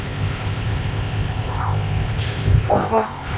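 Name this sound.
fire engine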